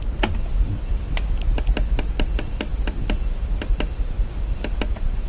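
Sharp clicks of the Miele W5964 washing machine's control-panel keys being pressed again and again to scroll through the programme menu. A quick irregular run of clicks comes in the middle, then a short pause and a couple more near the end.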